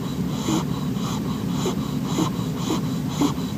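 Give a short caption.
Small long-haired dog snoring faintly in its sleep.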